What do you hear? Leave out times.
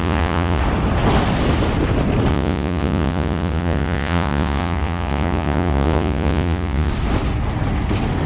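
Wind rushing over a GoPro 7's microphone on a car driving along the road: a loud, steady rush and rumble that swells a little now and then.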